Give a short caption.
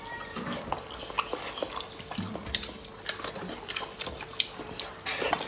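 Eating sounds: chopsticks and a plastic spoon clicking lightly and irregularly against a plastic hot-pot tub, with chewing of hot-pot food.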